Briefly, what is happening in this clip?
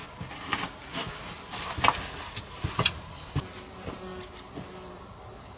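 Scattered small clicks and knocks of things being handled.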